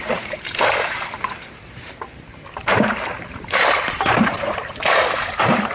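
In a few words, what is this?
water splash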